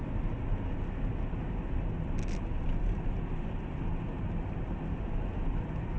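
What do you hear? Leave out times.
Steady road and engine noise of a car in motion.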